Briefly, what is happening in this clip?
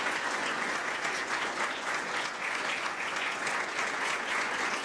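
The piano's last chord fades into a short hush.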